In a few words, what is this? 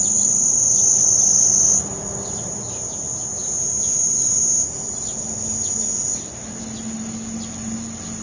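cicada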